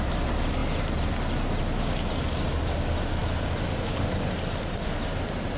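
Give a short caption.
Land Rover Defender SUV pulling away and driving off, a steady low rumble of engine and road noise.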